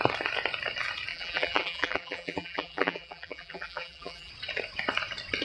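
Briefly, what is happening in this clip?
Rain falling on leaves and foliage: an irregular patter of many drops.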